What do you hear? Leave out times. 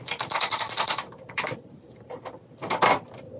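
Small mechanical clicking and ratcheting from fitting a propeller and its nut onto an RC plane's motor shaft.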